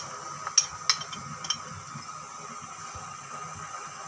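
A few light clinks of a small ceramic dish knocking against a steel cooking pot as paste is scraped off it, all within the first two seconds, then a low steady background hiss.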